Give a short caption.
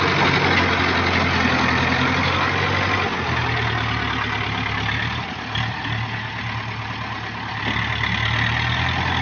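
Ford farm tractor's diesel engine running under load while it works the ground, its engine speed rising and falling several times.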